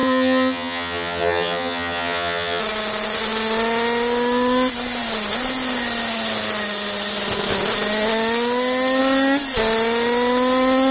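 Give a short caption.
Kreidler 50cc two-stroke racing engine at high revs under hard acceleration, the pitch climbing through each gear and dropping sharply at each of many quick upshifts, with a few stretches where it falls away as the bike slows for corners. Heard from on the bike, with wind hiss.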